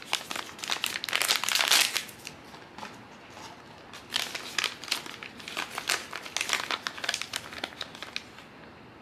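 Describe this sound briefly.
Hands opening a small cardboard blind box and pulling out the sealed foil bag inside: crisp crinkling and rustling with sharp clicks, in three spells.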